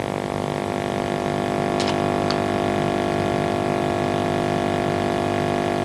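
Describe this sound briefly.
Electric guitar ringing through a small amplifier in long held notes.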